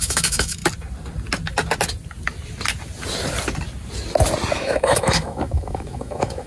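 A utensil stirring quickly in an enamel camp mug, clicking against its sides in rapid ticks for about the first second. Then scattered clicks and rustling, with a sharp knock a little after four seconds in.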